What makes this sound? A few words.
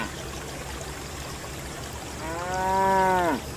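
cow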